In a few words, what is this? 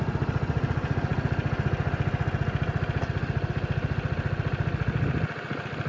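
scooter engine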